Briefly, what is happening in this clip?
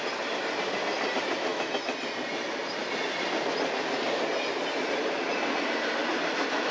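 Freight train cars rolling past: a steady rumble of steel wheels on rail.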